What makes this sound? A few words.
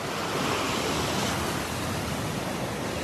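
surf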